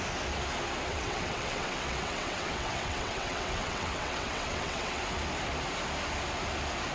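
Muddy floodwater pouring in a torrent through a window grille and cascading down, a loud steady rush of water.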